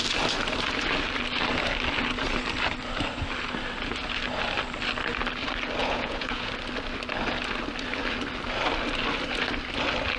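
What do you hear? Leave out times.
Mountain bike tyres rolling over dirt and gravel singletrack.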